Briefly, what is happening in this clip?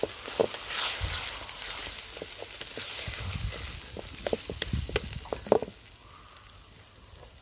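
Onions and freshly added chopped tomatoes sizzling in hot oil in a steel wok. A wooden spatula stirs through them, scraping and knocking against the pan.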